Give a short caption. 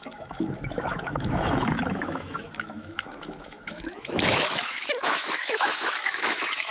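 Scuba diver's regulator breathing underwater.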